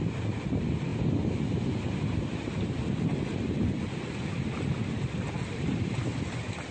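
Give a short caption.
Wind on the microphone making a steady low rumble over the wash of surf in shallow sea water.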